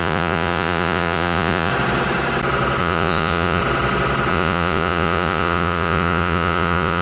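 Shrimp boat's engine running steadily, a loud even hum with a low throb, while the net is fished. A higher steady whine comes up louder about two seconds in.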